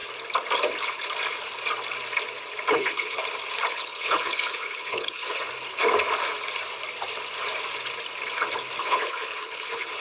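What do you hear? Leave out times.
Water rushing and splashing along a sailing trimaran's outrigger hull under way. Irregular surges come through.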